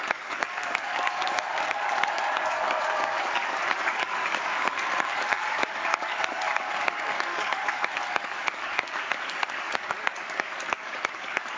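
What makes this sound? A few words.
audience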